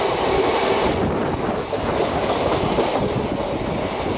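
Indian Railways express train coaches running along the track, heard through an open coach window: a steady, loud rumble with dense clatter of the wheels on the rails.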